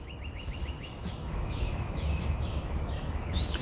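Birds chirping outdoors, with a series of short falling notes about every half second, over a steady low rumble of background noise.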